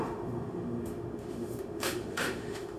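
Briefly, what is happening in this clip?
A deck of cards being handled and shuffled, with four short sharp clicks.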